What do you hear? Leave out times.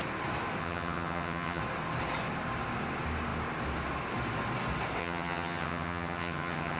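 New Holland TL100 tractor's diesel engine running steadily while the Hustler SL360X bale feeder on its loader unrolls a round hay bale, with scattered short knocks from the machinery.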